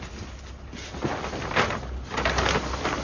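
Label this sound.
tarp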